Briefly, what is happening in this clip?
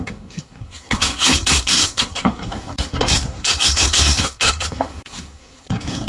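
Handling noise close to the microphone.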